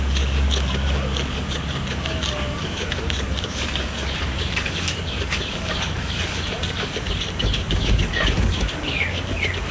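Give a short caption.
Guinea pig chewing para grass: rapid, crisp crunching clicks as the blades are bitten and ground.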